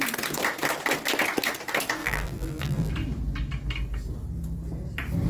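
A short round of applause from a small audience, a dense patter of hand claps lasting about two and a half seconds, then fading into a low steady rumble with a few scattered clicks.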